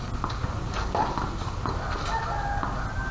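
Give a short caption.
Distant voices over a steady outdoor background hiss.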